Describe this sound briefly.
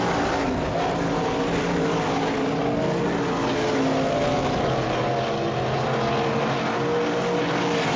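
Several IMCA stock cars' V8 engines racing together on a dirt oval, a loud, continuous mix of engine notes rising and falling as the cars accelerate and back off around the track.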